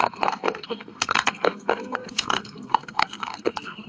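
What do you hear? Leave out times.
Close-miked crunching of clay pot chunks being bitten and chewed.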